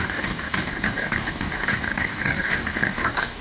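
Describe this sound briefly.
Bar spoon stirring ice in a glass mixing glass.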